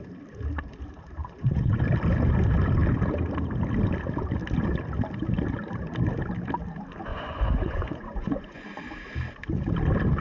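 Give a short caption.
Scuba diver's regulator breathing recorded underwater.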